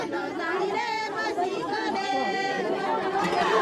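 A group of high women's voices singing together, some notes held for a moment, over the chatter of a crowd.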